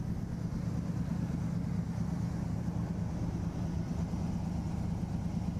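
A car engine idling steadily: an even low rumble that does not change.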